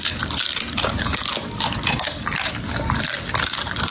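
A chocolate Labrador chewing and gnawing a raw meaty rib bone: a rapid, irregular run of wet biting and crunching clicks.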